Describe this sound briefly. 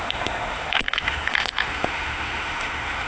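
Underwater sound picked up by a snorkeler's camera.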